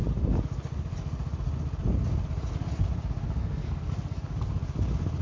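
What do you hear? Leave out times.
Motorcycle riding along at a steady pace: the engine runs continuously under a heavy low rumble from the ride over a rough gravel road.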